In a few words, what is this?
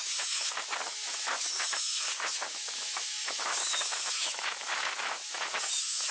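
cordless drill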